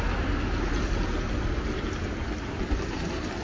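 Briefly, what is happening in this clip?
City street traffic.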